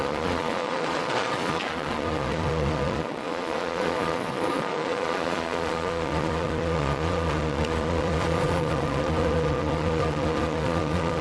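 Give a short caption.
Engine drone of the passenger boat M/S Söderarm under way.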